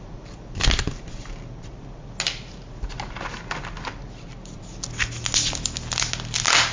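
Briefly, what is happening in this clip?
Plastic wrapping crinkling and tearing as a Kinder Joy toy capsule is peeled open by hand.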